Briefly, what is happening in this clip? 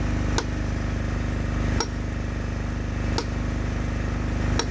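An engine runs steadily throughout.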